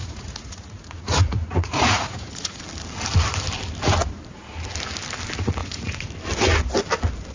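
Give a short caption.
Hands squeezing, stretching and pressing a fluffy blue slime, giving crackling sounds in irregular bursts with a few sharp pops.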